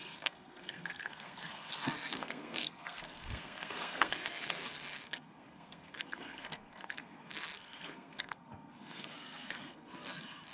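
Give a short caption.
Fishing reel being cranked in uneven spells, its gears and pawl clicking, mixed with scrapes and rustles of the line and rod being handled.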